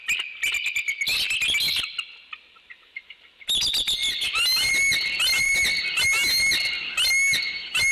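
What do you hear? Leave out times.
Bald eagles calling.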